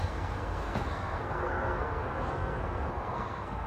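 Steady outdoor background noise: a low rumble with an even hiss above it, with no distinct knocks or calls.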